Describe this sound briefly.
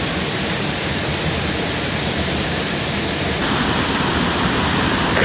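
Steady rush of water spilling over a small concrete weir into a creek pool, with a few brief high peeps and a light click or two on top.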